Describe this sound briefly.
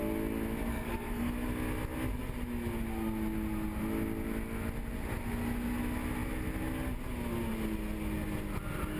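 Honda S2000's four-cylinder engine heard from inside the cabin under hard track driving.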